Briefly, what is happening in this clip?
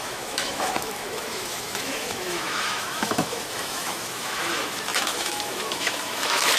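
Street-food stall ambience at a hotteok griddle.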